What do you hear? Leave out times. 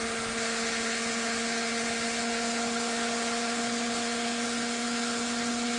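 Propane-fuelled valveless pulsejet (Beck Technologies 4 lb thrust Thermojet) self-starting on spark and fuel: a few sharp clicks and a short hiss.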